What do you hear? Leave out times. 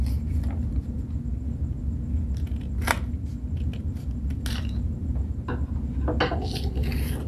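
Scissors snipping through several layers of folded paper, a scattering of short sharp snips over a steady low hum.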